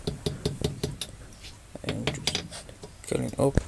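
Hand hammer striking car-spring steel on an anvil in a quick run of blows, about three a second, forging a small curl on the end of a bottle opener.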